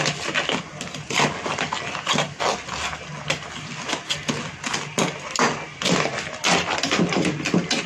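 A metal ladle clinks, knocks and scrapes against a stainless steel wok and hard crab shells as crabs are stirred in a boiling broth. The knocks come irregularly, about one or two a second.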